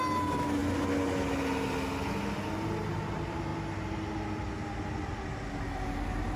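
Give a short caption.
A fire truck siren rising briefly.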